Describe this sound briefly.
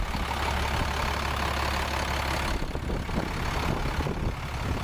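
A 2005 International 7500 truck's diesel engine idling, heard up close.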